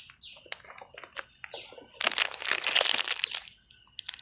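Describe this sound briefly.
Plastic snack-cake wrapper crinkling and rustling in irregular bursts as a bonnet macaque grabs and tugs at it, failing to tear the packet open.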